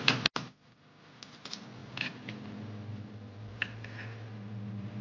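A metal spoon clicks sharply against a pan five times in quick succession while stirring herbs that sizzle with a steady hiss. After an abrupt cut, eggs are tapped and cracked into a steel bowl: a few light clicks of shell.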